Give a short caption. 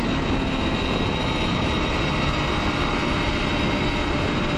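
Kawasaki Ninja 150RR two-stroke single-cylinder engine running at a steady cruise, mixed with wind rush on the helmet camera's microphone.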